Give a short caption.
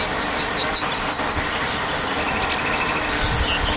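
Yellowhammer singing faintly.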